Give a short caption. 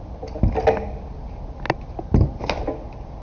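Fishing pliers and a metal jigging lure with treble hooks clicking and knocking as a deeply swallowed hook is worked out of a walleye's mouth. The clicks come irregularly.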